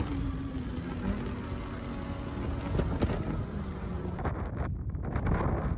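Polaris snowmobile engine note falling and fading away as the sled slows on the snow, giving way to a steady rush of wind on the microphone. About four and a half seconds in, the sound turns duller and gusty, with wind buffeting the microphone.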